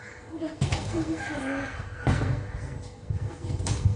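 A plastic comb drawn through long, oiled, wet hair in a few short strokes, with short bird calls in the background.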